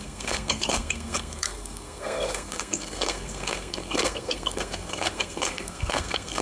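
A person chewing crisp cucumber with the mouth closed, close to the microphone: a steady run of short wet crunches and mouth clicks. Near the end a fork moves in the pasta pan.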